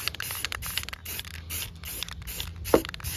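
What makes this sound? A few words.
spray can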